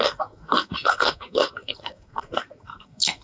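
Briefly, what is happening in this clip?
Close-miked eating sounds: crisp crunching bites and wet chewing of raw vegetables eaten with rice and sambal, in an irregular stream of crackles and clicks.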